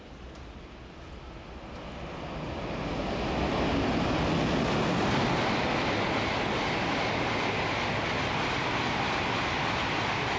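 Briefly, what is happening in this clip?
Shinkansen bullet trains passing through a station at speed on wet track.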